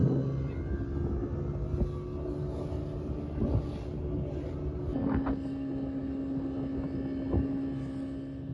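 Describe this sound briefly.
Motorboat engine running at speed under passenger load, with water rushing past the hull.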